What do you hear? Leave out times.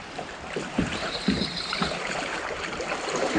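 Creek ambience.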